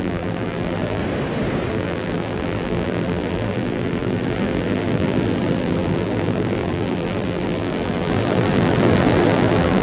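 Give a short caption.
Ocean surf breaking and washing over a rocky shore.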